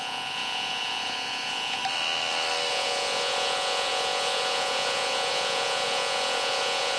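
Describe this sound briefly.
Vertical milling machine cutting a metal block with an end mill. The spindle and cutter give a steady whine over a hiss of cutting.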